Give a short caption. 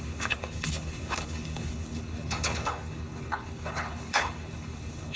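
Small metal bracket plate being handled and set against the top of the radiator and its support: scattered light clicks and taps.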